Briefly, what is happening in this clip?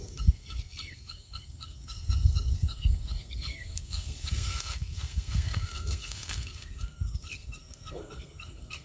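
Outdoor lakeside ambience: birds calling in series of short repeated notes, with wind rumbling on the microphone and occasional handling clicks.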